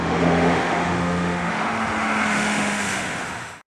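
Rally car passing at speed, its engine note dropping slightly in pitch about halfway through as tyre and wind noise build. The sound cuts off suddenly near the end.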